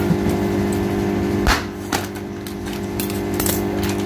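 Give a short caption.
Hands and a plastic fish bag moving in a shallow plastic tub of water: small splashes and plastic handling noises with a few sharp clicks and knocks.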